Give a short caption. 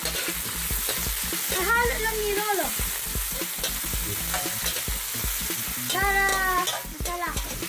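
Chopped onion sizzling in hot oil in a steel wok, stirred with a metal ladle that scrapes across the pan, giving several short squeals.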